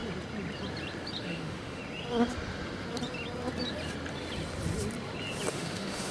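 Insect buzzing, louder for a moment about two seconds in, with a few faint short high chirps.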